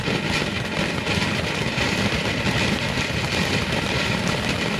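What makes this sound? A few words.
firework fountain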